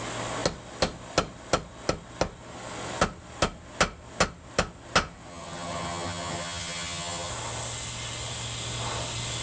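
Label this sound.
hammer on anvil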